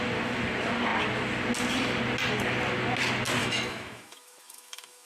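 A few light clicks and taps from handling the opened phone and small tools on the work mat, over a steady low hiss that fades to near silence about four seconds in.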